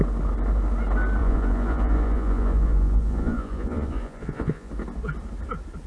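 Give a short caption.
Luge cart running down a concrete track: a steady rolling rumble with wind buffeting the microphone, and scattered knocks and rattles from the cart.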